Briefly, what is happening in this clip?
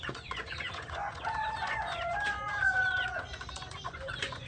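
A small flock of chickens clucking while they feed, with many sharp taps and clicks and a few louder knocks among them.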